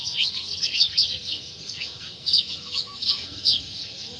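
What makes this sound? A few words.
bird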